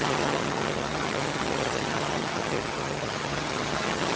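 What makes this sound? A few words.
surf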